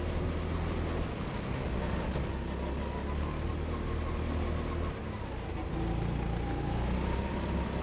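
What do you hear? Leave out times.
Go-kart engine heard close up from the kart itself, revving up along the straights and easing off into the corners, the pitch rising and falling again and again.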